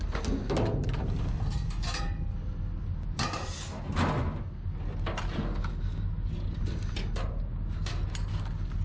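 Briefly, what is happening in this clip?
Pedestal fan parts (plastic base, grille and pole) being picked up and handled in a steel dumpster: irregular knocks and clatter, over a steady low rumble.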